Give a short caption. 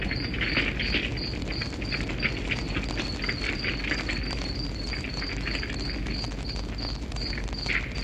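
Campfire of twigs and dry grass crackling, with scattered sharp pops, while a cricket chirps in a steady, even rhythm.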